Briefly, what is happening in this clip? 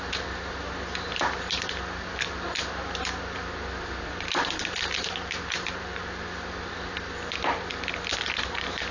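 Kitchen knife slicing through a log of softened butter on aluminium foil: irregular light clicks and crinkles as the blade presses down and meets the foil, over a faint steady hum.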